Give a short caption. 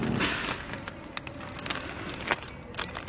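Plastic mailer bags crinkling and rustling as packages are handled on a counter, with many sharp, irregular crackles and clicks.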